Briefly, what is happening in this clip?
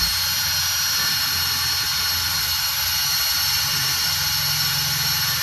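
Cordless drill spinning a wire brush against an aluminium transmission housing, scrubbing off old RTV sealant. The motor runs steadily under light load with a constant high whine.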